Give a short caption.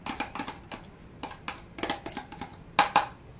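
Hydrated bulgur wheat being tipped and crumbled by hand into a plastic bowl: a run of irregular clicks and taps, with a few louder clusters of handling noise.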